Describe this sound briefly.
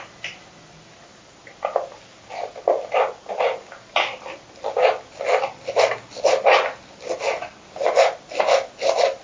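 Knife chopping fresh spinach leaves on a plastic chopping board.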